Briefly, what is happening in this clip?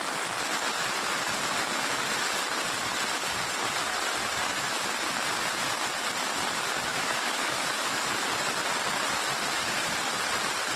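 A flooded, muddy river rushing past: a steady, unbroken noise of fast-flowing floodwater.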